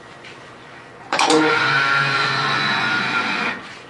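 Small electric skein-twisting motor starting with a couple of clicks, then running steadily for a little over two seconds as it twists a hank of yarn on its hooked arm, and stopping near the end.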